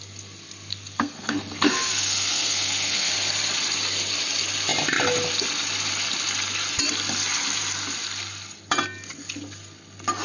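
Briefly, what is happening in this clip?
Chopped onions sizzling in hot oil in a pot.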